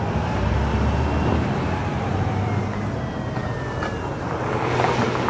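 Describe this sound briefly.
Low, steady rumble of a car on the road.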